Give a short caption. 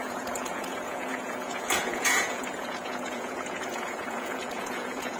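Chop suey with shrimp bubbling in its sauce in a pan, a steady simmering hiss.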